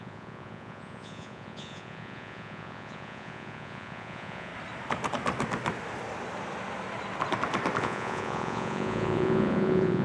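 A bird chirps twice early on, then a car crosses the grade crossing, its tyres clattering over the rails in two quick rattling runs. Near the end a loud, steady chord of low tones swells up, the horn of the approaching train.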